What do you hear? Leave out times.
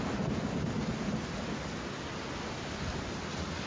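Steady rain falling with low rolls of thunder.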